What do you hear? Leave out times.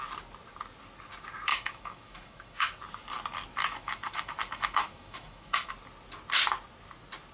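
Irregular small clicks and knocks from hands handling a Marushin AMT Automag gas-blowback airsoft pistol, its metal parts tapping and clicking as it is turned over, with a few sharper clicks among them.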